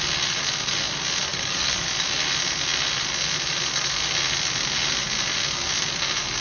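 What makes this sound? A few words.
welding arc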